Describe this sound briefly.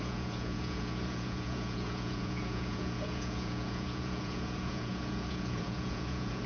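Small submersible aquarium pump running steadily underwater, a constant low hum with a wash of circulating water.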